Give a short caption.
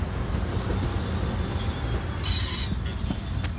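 Amtrak Superliner bilevel passenger cars rolling past close by: a steady rumble of steel wheels on the rails, with high-pitched wheel squeals now and then.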